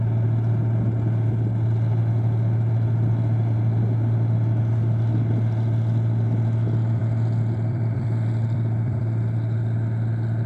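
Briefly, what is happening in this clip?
New Holland 1545 combine harvester running steadily while harvesting rice: a constant engine drone with a strong low hum and a wash of machinery noise.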